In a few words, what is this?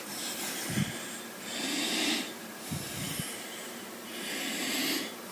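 breathing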